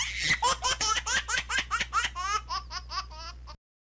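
Loud, high-pitched laughter: a long run of quick 'ha' pulses, about five a second, over a low steady hum. It cuts off suddenly near the end.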